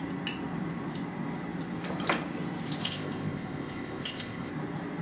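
Pot of vegetable stew in coconut milk boiling steadily, with a few soft ticks and splashes as pieces of cabbage are dropped in, the sharpest a little past halfway.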